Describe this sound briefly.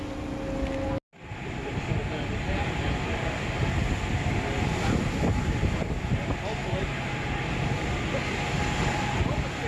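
Deck noise at a research ship's stern: wind buffeting the microphone over a steady machinery hum and the rush of the wake.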